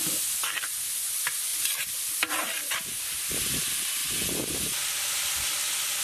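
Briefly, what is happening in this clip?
Sliced shallots and dried red chillies frying in a large metal pot.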